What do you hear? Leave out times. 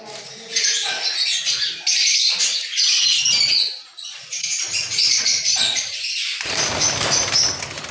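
A flock of caged lovebirds chirping shrilly and continuously, with wings flapping.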